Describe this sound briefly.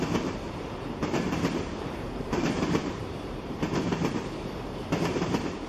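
Norfolk Southern freight train of loaded tank cars rolling past.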